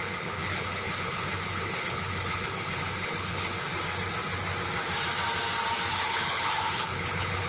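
Band saw running steadily with a low motor hum as its blade cuts through a log. About four and a half seconds in, the cutting grows louder and brighter, then drops off abruptly about two seconds later as the cut goes through.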